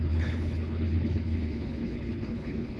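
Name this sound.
vehicle engine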